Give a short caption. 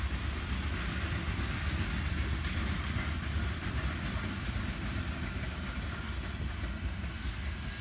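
Freight train of open-top cars rolling past: a steady rumble of steel wheels on rail with a clickety-clack over the rail joints.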